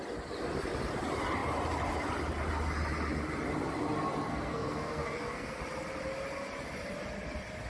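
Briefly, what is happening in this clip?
Electric trams passing on a curved track, two in turn. The first runs past close and loud with rail rumble and a steady whine.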